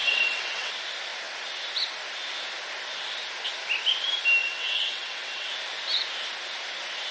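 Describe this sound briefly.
Birds chirping over a steady rushing background noise.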